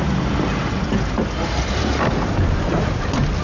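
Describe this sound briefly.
A 1930s car's engine running at idle with a low rumble.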